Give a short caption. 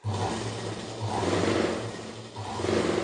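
Motor-driven domestic straight-stitch sewing machine stitching cloth: the electric motor hums and the needle mechanism clatters.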